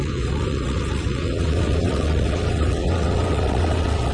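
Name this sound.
vehicle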